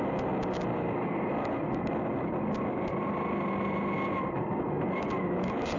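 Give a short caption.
Vintage modified sportsman dirt-track race car's engine running hard under race throttle, heard from inside the cockpit.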